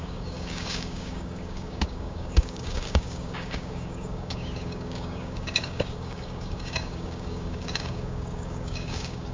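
Flat adze end of a pick mattock scraping and chopping through wood-chip mulch and soil: soft scrapes with a few sharp knocks, three of them loudest about two and a half seconds in, over a steady low hum.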